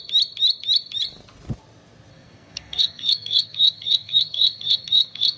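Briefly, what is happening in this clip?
Plain prinia (prenjak sawah) singing.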